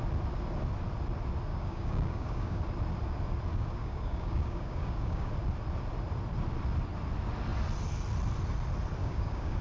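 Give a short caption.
A car cruising at highway speed: a steady low rumble of road and tyre noise.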